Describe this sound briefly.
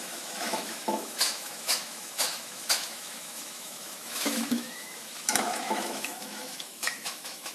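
Rice-flour kurkure sticks sizzling in hot oil in a wok, with a wire-mesh spider skimmer scraping and clinking against the pan as the golden-brown snacks are lifted out.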